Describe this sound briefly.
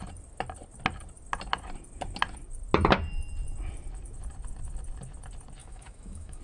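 Metal clicks and rattles as the guide-bar nuts on a STIHL 028 AV chainsaw's side cover are loosened with a T-wrench and turned off by hand.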